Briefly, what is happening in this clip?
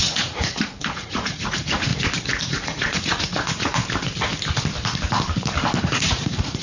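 Hands rubbing and kneading foam-covered bare skin during a massage, a dense run of wet squishing and small smacking crackles.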